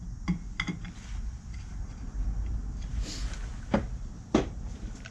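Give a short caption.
Scattered light metallic clicks and clinks from working a hydraulic shop press while a new bushing is pressed into a control arm, over a steady low hum.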